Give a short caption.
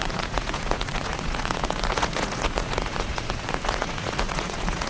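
Steady rain falling, with many sharp individual drop ticks throughout.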